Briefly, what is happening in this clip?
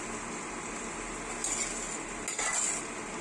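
A metal spatula scrapes and clinks against the side of a metal pot while a thick mushroom and potato curry is stirred.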